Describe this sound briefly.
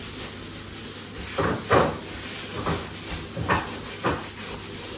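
Sporadic light knocks and clatters of kitchen items being picked up and set down on a countertop, with some rubbing from wiping.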